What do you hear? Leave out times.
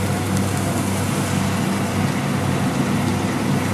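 Rice combine harvester engine running steadily.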